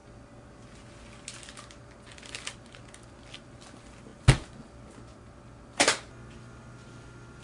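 Hard-shell suitcase being packed: soft rustling of clothes and small clicks, then the lid shut with one sharp, heavy thud about four seconds in, followed a second and a half later by a second sharp snap. A low steady room hum runs underneath.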